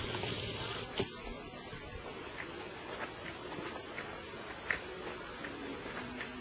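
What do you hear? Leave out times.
Steady, high-pitched insect chorus buzzing without a break, with a few faint ticks in the background.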